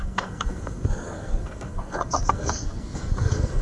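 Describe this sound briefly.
A man laughing in short, irregular bursts, over a steady low rumble of wind on the microphone.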